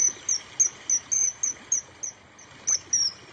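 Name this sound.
chirping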